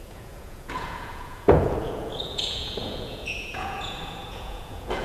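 A real tennis ball struck hard by a racket: one loud crack about one and a half seconds in, ringing in the enclosed court, followed by a few faint high squeaks.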